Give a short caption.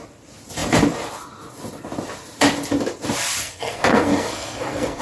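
Cardboard box being handled and opened: irregular scraping, rubbing and tearing of cardboard and packaging, with a few sharper knocks and clicks.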